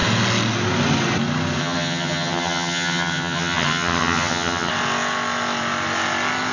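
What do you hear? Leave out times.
Mega truck's engine running hard and revving as it drives through mud, its pitch rising and falling.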